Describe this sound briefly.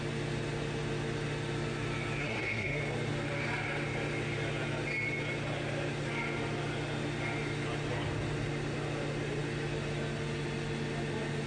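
Doosan VC 630/5AX five-axis CNC vertical machining center running and milling.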